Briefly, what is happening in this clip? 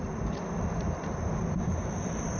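Steady high-pitched insect chorus, with a low rumble underneath and a few dull low knocks.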